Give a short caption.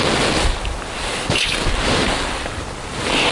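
Wind gusting against the microphone in several swells of rushing noise.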